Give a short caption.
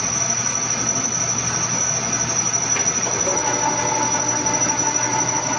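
Milling machine running with a spinning bar that carries a 1 mm-wide tool bit.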